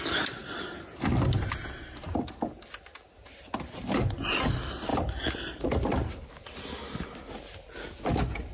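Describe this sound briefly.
Irregular knocks, clicks and scrapes of a car battery's plastic case being shifted and pushed into its tray in the engine bay.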